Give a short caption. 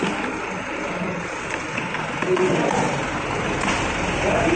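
Sharp clicks and knocks of plastic wardrobe panels and doors being handled and fitted together.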